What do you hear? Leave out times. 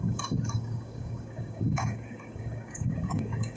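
Small metal parts clicking and tapping as the shuttle hook is fitted back into the hook race of an Usha Janome Marvela sewing machine, after jammed thread was cleared out. About half a dozen scattered clicks.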